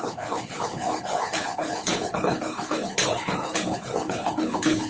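A spoon stirring thick gram-flour (besan) dhokla batter in a steel bowl, with repeated light clicks and scrapes against the bowl, as Eno is mixed in.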